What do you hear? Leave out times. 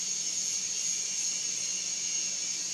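CNC plasma cutter's torch hissing with compressed air over a steady low hum.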